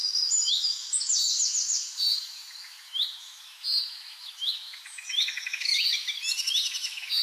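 Birdsong ambience: several small birds chirping and trilling in short, high calls, many of them sliding downward in pitch and overlapping one another.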